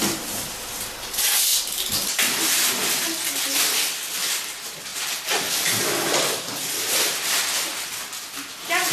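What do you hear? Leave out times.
Plastic bags and wrapping crinkling and rustling as belongings are handled and packed, with young children's voices over it.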